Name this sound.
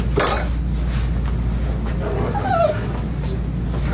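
hair clippers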